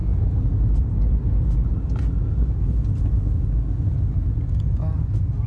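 Moving car cabin noise: a loud, steady low rumble of the car running on the road, with a few faint clicks.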